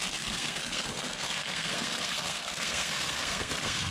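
Bubble wrap crinkling and rustling as it is handled and pulled off a piston, with many small crackles.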